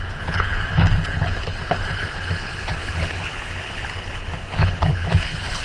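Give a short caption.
Car rolling slowly down a gravel road, heard from outside the vehicle: low rumbles from the suspension and scattered clicks of stones under the tyres.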